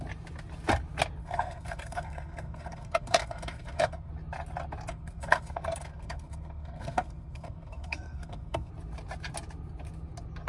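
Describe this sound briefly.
A vehicle's engine idling steadily in the cabin, with scattered sharp clicks and knocks from things moving or being handled inside the van.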